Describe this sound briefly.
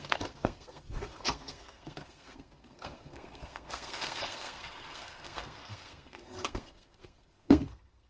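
Unpacking noise: a cardboard box opened and a printer in a plastic bag and foam packing lifted out, with continuous plastic crinkling and rustling and scattered sharp clicks.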